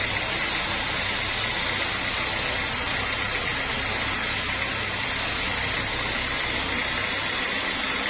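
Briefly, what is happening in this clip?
Horizontal band sawmill running, its blade cutting lengthwise through a log.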